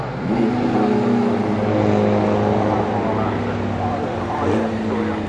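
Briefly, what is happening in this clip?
Historic open-wheel race cars (Formula Vee and Formula B) running past at high revs.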